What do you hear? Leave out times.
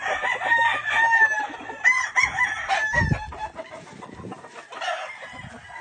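Several game roosters crowing one after another and over each other, with some clucking between the crows.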